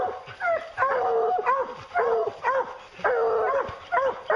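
Several English hounds baying together, loud long bawls and barks overlapping at about three a second.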